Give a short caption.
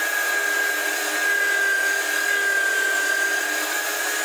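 Drill press motor running steadily with a constant whine while the bit bores into a plywood block.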